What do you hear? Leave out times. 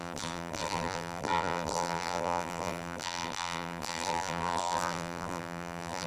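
A metal spoon stirring raw beef pieces, onions, tomatoes, spices and water in an aluminium pressure cooker. Irregular clinks and scrapes of the spoon against the pot sound among the chunks of meat and vegetables.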